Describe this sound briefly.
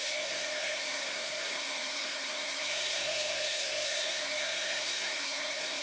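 A Harbor Freight wet/dry shop vac running, sucking limescale sediment out of an electric water heater tank through a narrow homemade aluminum wand.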